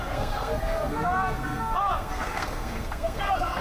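Men's voices shouting on and beside an American football field as a play starts: repeated loud calls that carry but cannot be made out as words, over open-air stadium background noise.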